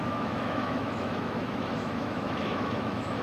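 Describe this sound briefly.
Double-stack intermodal freight train rolling across a steel trestle viaduct.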